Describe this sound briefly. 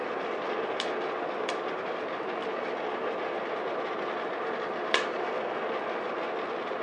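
Stovetop-style coffee roaster, a West Bend Stir Crazy popper with a turbo convection oven on top, running steadily: the oven's fan and the stirring arm turning the beans mid-roast, just before first crack. A few scattered sharp clicks sound over it.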